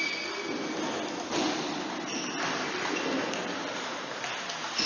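Table tennis play: a few sharp knocks of the celluloid ball off bats and tables, with brief high pings and squeaks, over a steady murmur of voices.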